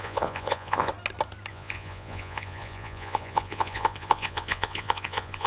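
A spoon stirring a thick marinade of tomato paste, oil and spices in a glass measuring jug, clicking and tapping against the glass several times a second.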